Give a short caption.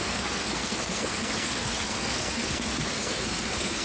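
Water from an ornamental stone fountain splashing steadily, falling from the upper basin and spouts into the pool below.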